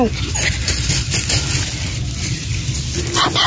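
A metal digging blade chopping and scraping into dry, clumpy clay soil while a rat burrow is dug out, over a steady low rumble. A dog gives two short yelps near the end.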